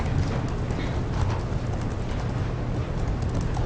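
Footsteps on a hard floor as several people walk around a room: light, scattered knocks over a steady low hum.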